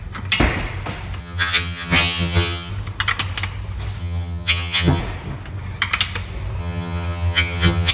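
Irregular light clicks and taps of gloved hands fitting the centre cap onto a Rotiform YVR wheel, over a steady low hum.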